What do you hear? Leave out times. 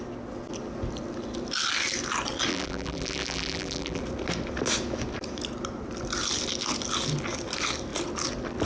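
Close-miked crunching bites into fast food, a burger and fried sides, with wet chewing in between; the crunches come irregularly, a few of them noticeably louder.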